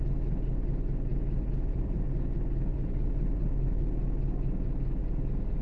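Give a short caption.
Car engines idling steadily in stopped traffic.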